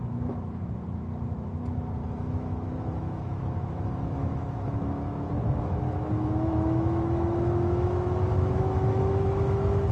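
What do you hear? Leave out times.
2011 Corvette Z06's 7.0-litre LS7 V8 driven hard on a road course.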